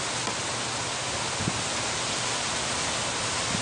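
Steady, even hiss of outdoor background noise, with a brief click about half a second in.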